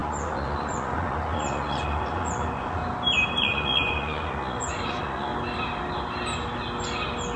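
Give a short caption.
Wild songbirds chirping and calling: many short high notes throughout, with a few quick runs of repeated notes, over faint steady outdoor background noise.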